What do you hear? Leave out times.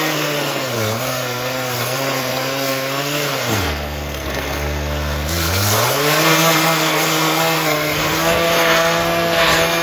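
Two-stroke gas cut-off saw cutting through a steel post.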